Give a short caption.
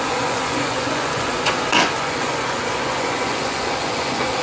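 Pot of nilagang baka (beef broth with corn, cabbage and potatoes) simmering on the stove: a steady bubbling hiss.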